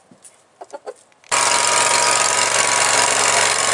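A few faint chicken clucks, then about a second and a half in a sudden cut to a riding lawn mower's engine running loud and steady.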